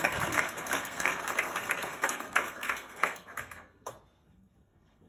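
Audience applauding, dying away a little before three and a half seconds in; a single sharp click follows just after.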